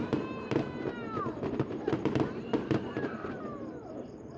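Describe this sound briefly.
Fireworks going off at a distance.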